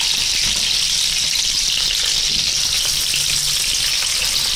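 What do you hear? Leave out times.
Meatballs of minced pork and beef with rice sizzling steadily in hot oil in a frying pan, with light scrapes and knocks of a wooden spatula as they are turned over to brown the other side.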